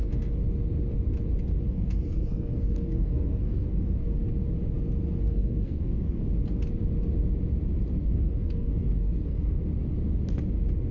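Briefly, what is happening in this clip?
Steady loud rumble of an airliner's cabin in flight on approach to landing, with a faint steady hum running through it.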